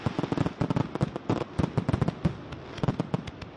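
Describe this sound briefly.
Fireworks barrage.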